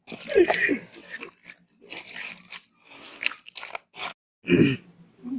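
Bare hands squishing and kneading raw chicken pieces in a wet yogurt-and-spice tikka marinade in a steel bowl, in short wet squelching bursts. A brief laugh or vocal sound comes in about half a second in and again near the end.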